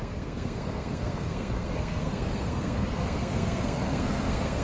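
A large river waterfall: heavy whitewater pouring over rock, a steady rushing noise that grows gradually louder.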